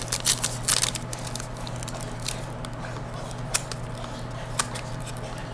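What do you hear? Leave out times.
Foil trading-card pack wrapper crinkling and crackling in irregular small bursts as it is handled and torn open by hand, over a steady low electrical hum.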